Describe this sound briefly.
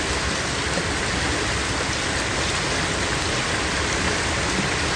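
Steady rushing noise of a high, fast-flowing river.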